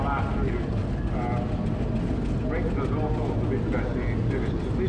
The Great Dorset Steam Fair, Dairy House Farm, Child Okeford, Dorset - Steam contraptions parading with commentary
(location might be slightly wrong) The Great Dorset Steam Fair is unbelievably big. There are hundreds and hundreds of steam things in what seems like a temporary town across many fields. In this recording, engines and steam contraptions of all kinds parade around a big field as a dude commentates through the tannoy system.